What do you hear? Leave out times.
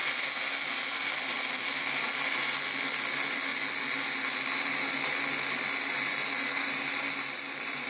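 Short-circuit MIG welding arc, .035 in. E70S-3 steel wire under 75/25 argon/CO2, running steadily as an automatic Boa308i bore welder's torch lays weld around the inside of a small hole.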